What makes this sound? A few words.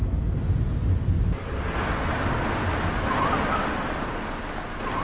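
car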